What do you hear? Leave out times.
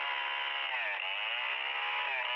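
STIHL 070 two-stroke chainsaw at full throttle, ripping lengthwise through a hardwood merbau log.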